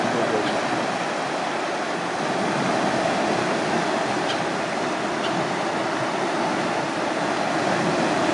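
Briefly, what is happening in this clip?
Water rushing and churning as it pours out through the bottom sluices of closed lock gates into the channel below, a steady, unbroken rush: the lock chamber is being emptied to lower a boat.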